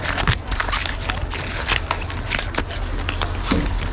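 Rigid plastic trading-card holders, including screw-down cases, clicking and clacking against each other as a stack of them is shuffled by hand: a scatter of sharp, irregular clicks over a low steady rumble.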